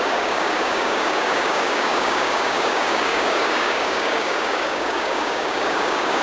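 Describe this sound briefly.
Ocean surf breaking and washing up the shore: a steady, unbroken rush of noise.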